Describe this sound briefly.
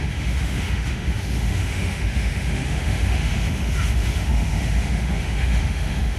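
Empty coal hopper cars of a unit train rolling past on the rails: a steady low rumble of wheels on track with occasional clicks.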